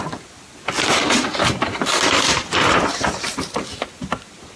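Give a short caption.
Scattered soft clicks and taps.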